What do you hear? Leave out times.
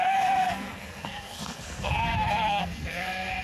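Zwartbles sheep bleating over and over as the flock runs.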